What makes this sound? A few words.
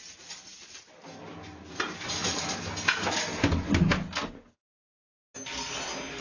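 chain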